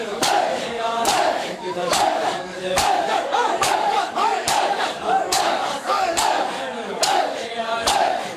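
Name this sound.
chest beating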